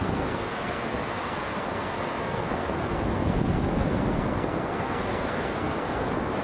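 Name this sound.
wind noise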